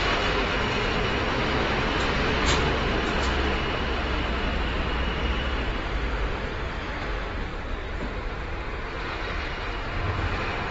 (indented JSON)
{
  "title": "Shuangcheng St., Taipei City - walking in the Street",
  "date": "2014-02-10 15:34:00",
  "description": "walking In the Street, Traffic Sound, Motorcycle Sound, Pedestrian, Construction site sounds, Clammy cloudy, Binaural recordings, Zoom H4n+ Soundman OKM II",
  "latitude": "25.07",
  "longitude": "121.52",
  "timezone": "Asia/Taipei"
}